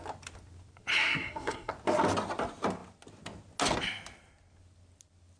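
A plastic spudger prying at the clipped-together plastic case of an NEC MultiSync CRT monitor: a run of knocks, plastic clicks and short scraping creaks. It ends in a sharp snap about three and a half seconds in as the spudger's tip breaks off.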